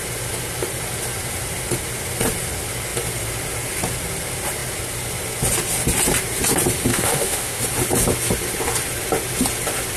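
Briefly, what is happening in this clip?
Cats scrabbling and rustling against a cardboard box.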